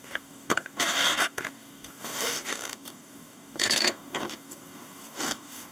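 Handling noise from the sketchbook and pen being moved about: a run of short scrapes and clicks, the loudest a brief clattering scrape about three and a half seconds in.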